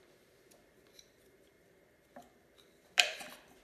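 A few faint clicks, then a sharp knock about three seconds in as a wooden spoon strikes the slow cooker's crock and starts stirring the meat and tomato sauce.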